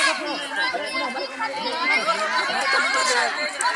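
Several people talking at once in overlapping chatter, with a sharp click just after the start.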